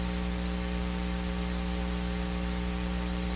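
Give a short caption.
Steady electrical mains hum with buzzing overtones over a constant hiss, unchanging throughout and with no other sound over it.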